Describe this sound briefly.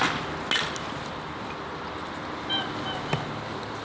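Hatchet chopping firewood: about eight sharp chops at uneven intervals.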